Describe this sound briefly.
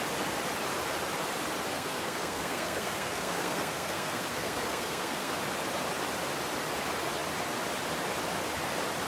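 Waterfall and the rocky stream below it running: a steady, unbroken rush of falling water.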